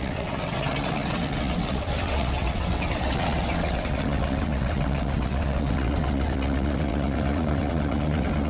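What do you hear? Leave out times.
The 427 cubic-inch Chevrolet big-block V8 of a 1969 Camaro pro street car idling steadily and loudly.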